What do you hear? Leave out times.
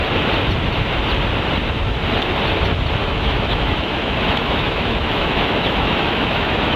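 Steady outdoor hiss on the nest microphone with faint, scattered high peeps: bald eagle chicks softly begging while being fed.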